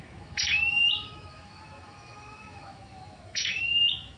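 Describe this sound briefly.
Red-headed tailorbird (chim sâu đầu đỏ) calling.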